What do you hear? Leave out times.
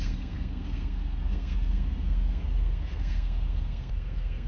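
Steady low outdoor rumble.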